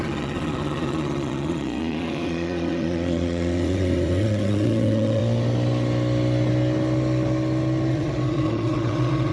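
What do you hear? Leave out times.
Engine of a motorized watercraft towing a banana boat.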